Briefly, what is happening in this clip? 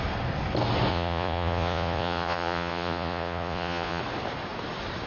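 Hockey skate blades scraping and carving across rink ice under the skater carrying the camera, a dense, continuous rasp with scattered sharp clicks and knocks.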